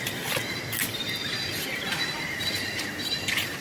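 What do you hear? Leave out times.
Outdoor forest background: steady high-pitched chirping over a soft hiss, with scattered short, sharp clicks.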